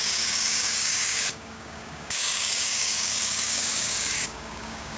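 Compressed-air spray gun with a top-mounted paint cup hissing as it sprays gloss clear coat to seal a screen-printed skateboard deck. It sprays in two passes of about two seconds each, with a short break between, and stops about four and a half seconds in.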